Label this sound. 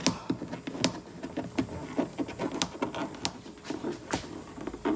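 car trim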